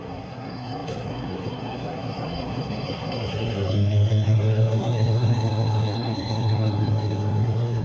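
Passenger train rolling past along the platform, a WDP4D diesel locomotive going by and its coaches following. A steady high whine glides up in pitch about three and a half seconds in, and a low rumble swells in at the same time.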